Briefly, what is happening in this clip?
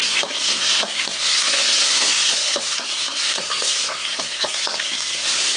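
Food sizzling in a wok while it is stir-fried, with a metal ladle knocking and scraping against the pan many times throughout.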